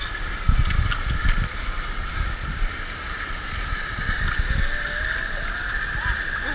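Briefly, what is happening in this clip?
Water sloshing and splashing around an elephant's legs as it wades through a river, with irregular low rumbling bumps on the microphone and a steady high-pitched drone in the background.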